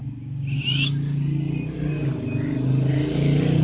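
A motor vehicle engine running nearby, a steady low drone that grows louder towards the end as it draws closer.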